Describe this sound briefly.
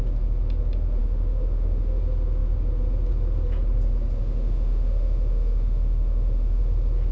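Steady low rumble of the train's running engine and underfloor equipment, with a faint steady hum above it.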